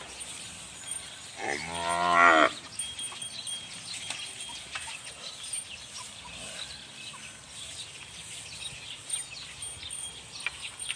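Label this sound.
cattle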